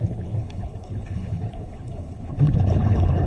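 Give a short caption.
Scuba diver breathing through a regulator underwater.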